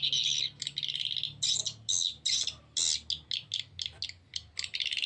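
Recorded swiftlet calls, a swiftlet-house lure sound, played through a pair of horn tweeters: fast trains of short, buzzy chirps, thin and high with no low end.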